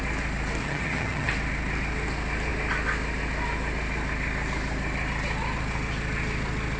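Toyota Hilux LN106's four-cylinder diesel idling steadily through an aftermarket HKS exhaust muffler, an even low drone with no revving.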